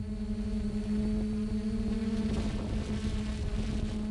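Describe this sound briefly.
Multirotor drone's electric motors and propellers humming steadily, heard close from the drone's own camera, with wind noise on the microphone.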